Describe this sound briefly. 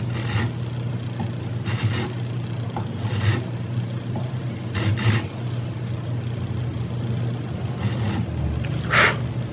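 A small hand file rasping back and forth across the plastic top rail of an air pistol, cutting a shallow groove.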